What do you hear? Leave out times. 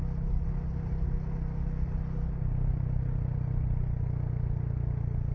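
Royal Enfield Meteor 350's single-cylinder engine under way.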